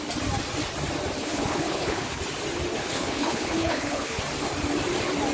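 Swimming-pool ambience: water splashing and sloshing, with the voices of distant bathers.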